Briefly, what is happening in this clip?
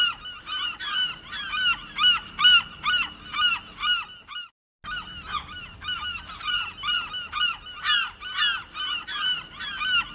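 A flock of gulls calling.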